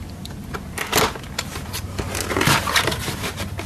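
Cardboard packaging being handled: a printed cardboard slipcover slid off a cardboard box, with two sharp knocks about a second and a half apart and faint rustling between.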